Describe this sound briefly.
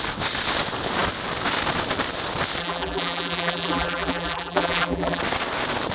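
Enduro dirt bike engine running under throttle as the bike is ridden over a rough, rutted trail, loud and mixed with heavy wind rush on the camera microphone.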